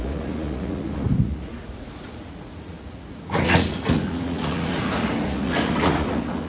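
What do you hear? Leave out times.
KONE elevator's sliding car and landing doors opening.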